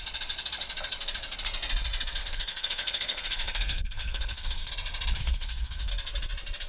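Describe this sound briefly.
Gas-fired live-steam garden-railway locomotive running with its goods train: a steady hiss and mechanical running noise, over a low rumble that rises and falls.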